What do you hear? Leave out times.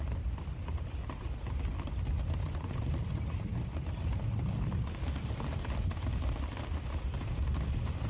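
Heavy rain falling steadily, a dense hiss of drops.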